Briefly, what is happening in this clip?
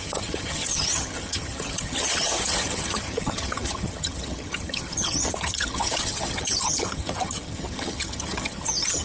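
Close-up eating sounds of a person eating rice and curry by hand: chewing, lip smacks and wet clicks, with fingers squishing rice against a dried leaf plate.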